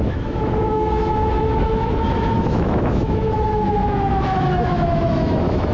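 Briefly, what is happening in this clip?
Reactor fairground ride in motion: a whine from the ride's drive holds steady.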